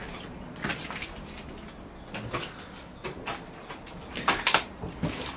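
A few scattered soft knocks and scuffs, mostly light, with a small cluster near the end: footsteps and movement over a floor littered with debris and old newspaper.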